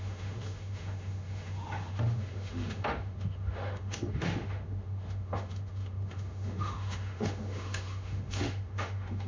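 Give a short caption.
Boning knife cutting and scraping around the hip bone of a leg of lamb on a wooden butcher's block, with scattered clicks and knocks of the blade, bone and meat against the block, over a steady low hum.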